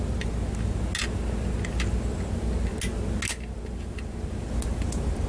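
LEGO Technic plastic pins and beams clicking as they are pressed and snapped into place: a handful of sharp clicks, the loudest two close together a little past the middle, over a faint low hum.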